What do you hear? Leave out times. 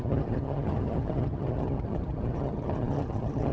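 Highly modified BMW E36 3-series driven hard, heard from inside the cabin: a steady engine drone mixed with road and wind noise.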